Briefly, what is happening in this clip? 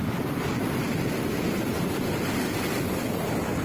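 Black Sea surf breaking and washing up over a pebble beach in repeated swells, with wind buffeting the microphone.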